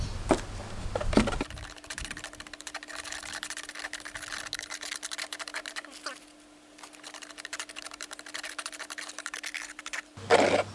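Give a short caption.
Wet stone-fix cement slurry being stirred in a plastic tub: faint, dense scraping and ticking from the mixing, with a steady low hum behind it for most of the stretch.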